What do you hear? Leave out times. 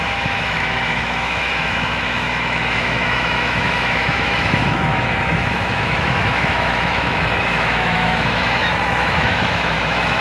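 Massey Ferguson 375 tractor's four-cylinder Perkins diesel engine running steadily under load while pulling a 13-tine cultivator through the soil.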